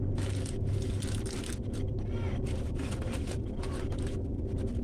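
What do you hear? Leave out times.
Aluminium foil crinkling and crackling in short, irregular bursts of sound as a hand presses and rubs crushed ginger and garlic over a whole tilapia lying on it, over a steady low hum.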